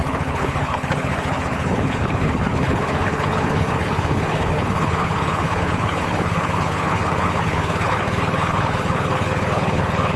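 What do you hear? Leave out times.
Small engine of a miniature railway locomotive running steadily as it pulls the train along the track.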